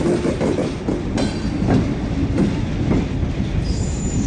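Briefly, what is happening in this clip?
Passenger train passing close by: a steady rumble and clatter of coach wheels over the rails, with high-pitched wheel squeals.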